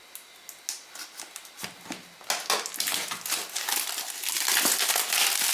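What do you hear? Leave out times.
Clear plastic wrap, peeled off a phone's retail box, being crumpled in the hand.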